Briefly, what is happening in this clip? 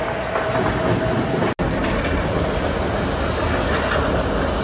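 White Pass & Yukon Route passenger train heard from on board while moving: a steady rumble of the car's wheels running on the rails.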